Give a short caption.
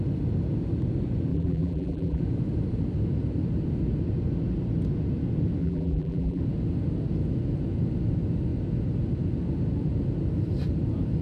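Steady low rumble of an Airbus A321 airliner's cabin in descent, engine and airflow noise heard from a window seat, with a couple of faint clicks.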